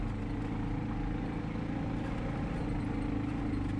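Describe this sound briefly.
2021 Honda Pioneer 520 side-by-side's single-cylinder engine running steadily while under way.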